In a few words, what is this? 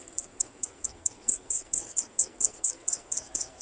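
nestling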